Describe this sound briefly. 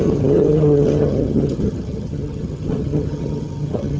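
Cab of a VIRM double-decker electric train running over switches: a steady low rumble of wheels on rail.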